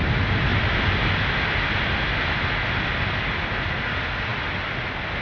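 Compressed-air abrasive blasting from the ReCo-Blaster robot's nozzle: blast media jetting against a steel workpiece, a steady, even hiss over a low rumble.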